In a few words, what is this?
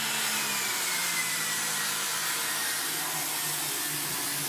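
vacuum cleaner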